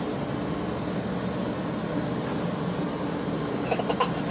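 A steady low hum fills most of the stretch. About four seconds in come a few brief squeaky, voice-like sounds and clicks.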